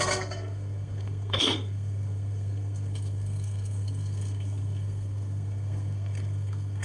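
Brewed tea poured from a porcelain teapot into a glass mug with a metal spoon in it, a thin stream trickling in over a steady low hum. Two sharp clinks come in the first two seconds, the second about one and a half seconds in.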